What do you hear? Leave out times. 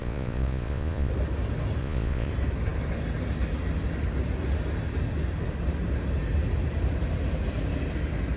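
Freight train of covered hopper and tank cars rolling past: a steady, loud rumble of steel wheels on rail.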